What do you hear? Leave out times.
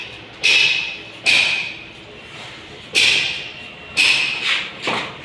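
Footsteps in rubber flip-flops slapping on a bare concrete floor: a string of sharp, uneven slaps, each with a short echo off the bare walls of an empty room.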